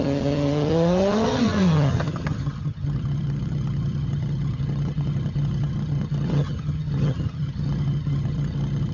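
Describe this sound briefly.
Yamaha XSR900's three-cylinder engine through a Zard slip-on exhaust with a carbon triple-outlet tip, revved while standing.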